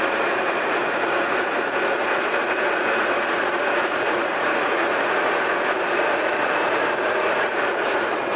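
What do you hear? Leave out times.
Three-axle double-decker bus running under way, heard close to its engine: a steady drive noise with several whining pitches that shift slightly, and light rattling clicks throughout.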